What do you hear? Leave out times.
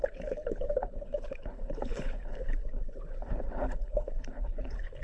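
Water moving and bubbling around an action camera held underwater.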